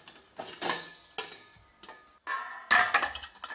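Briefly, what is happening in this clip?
Stainless steel steamer plate and steel serving plate clinking and knocking against each other as steamed idiyappam is tipped out.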